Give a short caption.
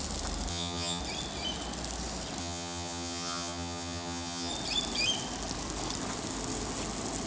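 Drifts of poplar seed fluff burning across the ground, the flames giving a steady crackle. Birds chirp briefly a few times.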